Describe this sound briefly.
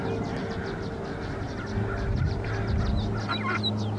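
A brood of mallard ducklings peeping, with many short, high calls overlapping, over a steady low hum.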